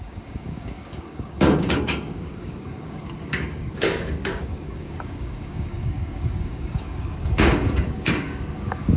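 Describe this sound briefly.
Truck-bed toolbox compartment doors being opened and shut.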